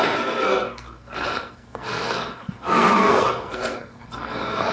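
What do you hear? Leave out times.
A man breathing hard and gasping through a set of pull-ups.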